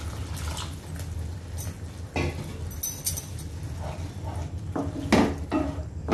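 Spatula stirring a thin masala curry in a non-stick pan, with scattered scrapes and knocks against the pan, more of them in the second half, over a steady low hum.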